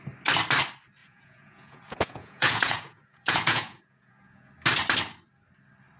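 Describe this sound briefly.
Pneumatic nail gun firing fasteners into a plywood enclosure panel.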